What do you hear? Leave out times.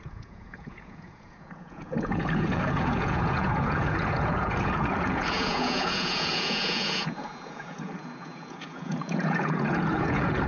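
Scuba diver breathing through a regulator underwater.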